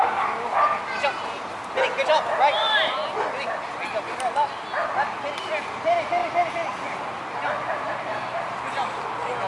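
A corgi barking and yipping over and over in short, quick calls, excited while running agility, with voices underneath.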